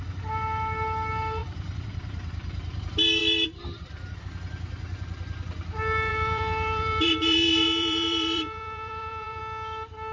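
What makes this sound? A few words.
motorcycle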